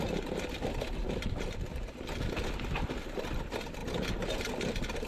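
Trek Marlin 6 mountain bike ridden fast downhill on a leaf-covered dirt trail: a steady clattering rattle of the chain and frame over bumps, with the tyres crunching through dry leaves and a low rumble of wind on the helmet camera.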